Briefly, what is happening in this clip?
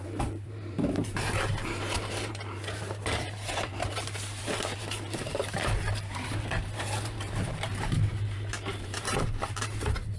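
Cardboard box packaging being handled: flaps, inserts and packing paper rustling and scraping, with scattered clicks and taps, over a steady low hum.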